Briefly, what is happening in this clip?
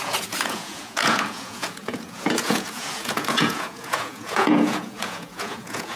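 Plastic cling wrap being pulled off its roll, torn and stretched over a baking dish: a run of short crinkling, rubbing rasps.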